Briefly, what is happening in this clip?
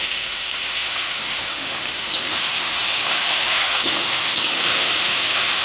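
Sliced raw beef hitting hot oil and garlic in a steel wok and sizzling loudly as it is stirred with a metal spatula, with a few sharp clicks of the spatula on the pan.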